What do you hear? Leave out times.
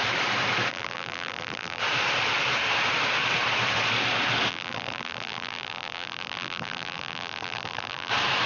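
Model diesel trains running on a model railway layout.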